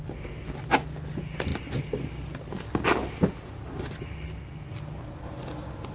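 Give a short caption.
A child's hands tearing and scraping at a cardboard toy box, pulling its flap open.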